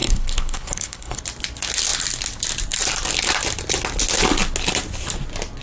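Foil wrapper of a Topps Chrome baseball card pack being torn open and crinkled by hand, a crackling that comes and goes in several bursts, loudest around one and a half seconds in and again near four and a half.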